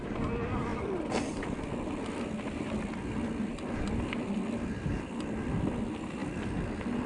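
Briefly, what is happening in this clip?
Giant Trance E+3 electric mountain bike ridden down a dirt trail.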